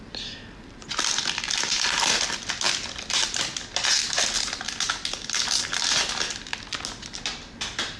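Cellophane wrapper of a 2021 Donruss football cello pack crinkling as it is torn open and worked off the cards by hand: a dense, irregular crackle starting about half a second in.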